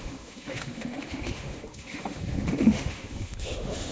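Wind buffeting the microphone over water lapping and splashing around a small paddled canoe, with a brief louder bump about three seconds in.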